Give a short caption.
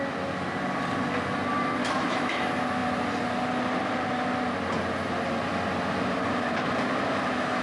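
CAT 320D hydraulic excavator working steadily as it digs, its diesel engine running under load with hydraulic whine that shifts in pitch as the boom and bucket move. A few sharp knocks stand out.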